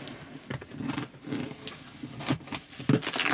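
Packing tape being worked loose and pulled off a cardboard shipping box: soft scratching and rustling on the cardboard, then a loud rip of tape coming away in the last second.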